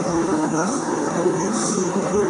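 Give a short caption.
A steady, loud mechanical drone of machinery running in the shop. Brief high hissy rustles come and go over it now and then.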